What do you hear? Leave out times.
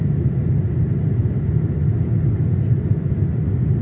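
Steady jet airliner cabin noise at a window seat over the wing, on approach for landing: an even low rumble of engines and rushing air, with a faint high steady tone.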